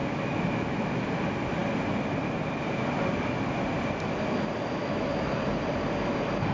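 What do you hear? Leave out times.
Moscow metro 81-765.2 "Moskva" train pulling into the platform: steady rumbling running noise with a constant high whine.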